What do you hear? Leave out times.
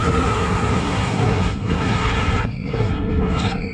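FPV quadcopter's electric motors whining steadily under loud wind rush on the onboard camera's microphone, the pitch creeping slowly upward.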